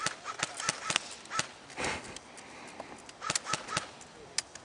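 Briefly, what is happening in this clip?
Airsoft guns firing.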